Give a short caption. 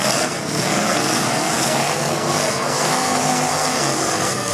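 Several demolition derby cars' engines revving hard at once, their pitch rising and falling as the cars push against each other and spin their wheels in deep mud. Scattered crunches of car bodies hitting one another come through the engine noise.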